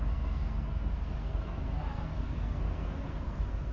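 Outdoor city ambience: a steady low rumble, like distant traffic, with faint distant voices.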